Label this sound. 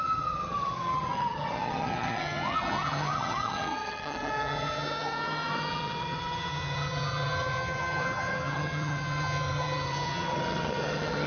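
fire engine siren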